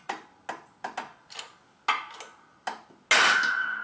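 Hydraulic shop press forcing a steel pin out of a knife tang through a punch: a run of sharp metallic clicks, about two a second, then a loud bang near the end with a ringing tone as the pin breaks free.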